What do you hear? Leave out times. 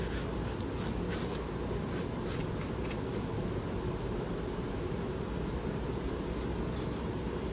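Paintbrush bristles stroking acrylic paint onto a wooden cutout, a soft, irregular scratchy brushing.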